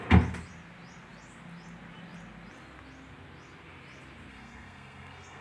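A wooden cabinet door on concealed hinges knocks shut about half a second in. Then a faint high chirping repeats about twice a second over low room noise.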